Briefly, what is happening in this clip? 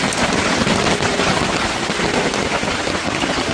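Rain falling on a camping tarp overhead: a steady dense hiss of rain with many sharp individual drop hits.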